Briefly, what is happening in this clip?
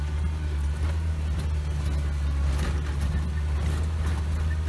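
UAZ off-road vehicle's engine running steadily under load, heard inside the cabin, as it climbs a rough dirt track.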